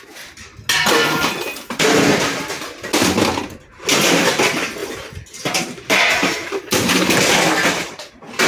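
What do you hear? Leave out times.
Irregular clattering and clinking of hard objects, one knock after another with short pauses between bursts.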